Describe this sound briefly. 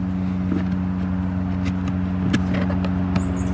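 A few light clicks and knocks as a new pleated cabin air filter is pinched at the corners and pressed into its snug plastic housing, over a steady low hum.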